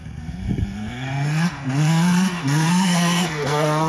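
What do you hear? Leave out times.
KTM 150 SX two-stroke dirt bike engine revving, its pitch climbing and dropping sharply several times as it is ridden hard.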